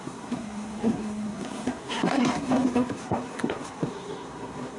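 Small screwdriver turning out the screws in the plastic handle of a hot air rework gun: scattered clicks and scraping of metal on plastic, with a louder scrape about halfway through.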